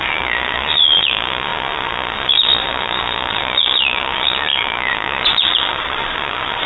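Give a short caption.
Woodland birdsong.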